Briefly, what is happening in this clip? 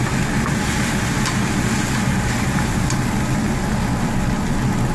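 Tomatoes and scrambled egg sizzling in a nonstick frying pan while being stirred, with scattered clicks of chopsticks against the pan over a steady low hum.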